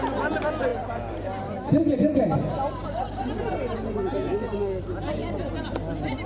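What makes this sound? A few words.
crowd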